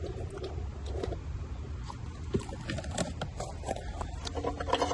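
Scattered light clicks and knocks from hands handling the e-bike's cables, connectors and frame, over a low rumble, the knocks coming closer together near the end.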